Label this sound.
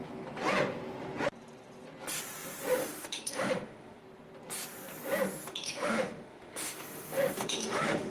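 robot arm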